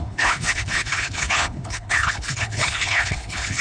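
Steel finishing trowel rubbing over wet, freshly poured concrete in several sweeping strokes, gliding smoothly across the surface.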